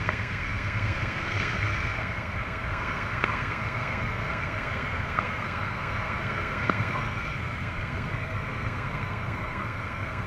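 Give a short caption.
Steady rush of air past a paraglider in flight, heard on the pilot's camera microphone.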